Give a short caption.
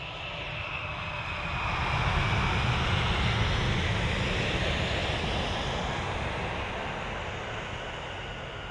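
Jet airliner passing close by.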